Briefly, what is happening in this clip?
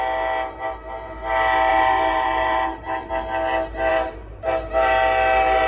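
NJ Transit commuter train's air horn sounding a sequence of long blasts for a grade crossing, the last one dropping in pitch as the train passes close by. Underneath, the crossing signal bell rings steadily.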